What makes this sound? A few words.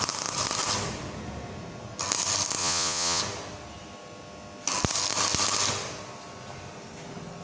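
arc welder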